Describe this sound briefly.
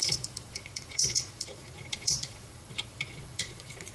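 Irregular small clicks and light scrapes of plastic parts being handled in an opened computer mouse as the LED is pushed into place inside the scroll wheel.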